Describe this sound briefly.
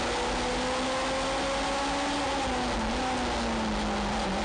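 Race car engine heard from inside the cockpit, running hard at high revs and very loud.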